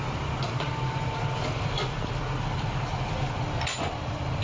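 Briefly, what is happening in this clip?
Plastic injection moulding machine running: a steady low machine hum with scattered metallic clicks and knocks.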